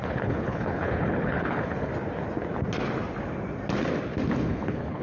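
New Year's Eve fireworks and firecrackers going off all around: a steady background of distant crackling and popping, with a sharp bang about two and a half seconds in and two more close together a second later.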